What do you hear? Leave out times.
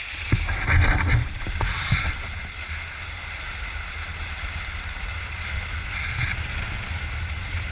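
Wind buffeting an action camera's microphone as a skier speeds down a groomed run, with the skis hissing over the corduroy snow.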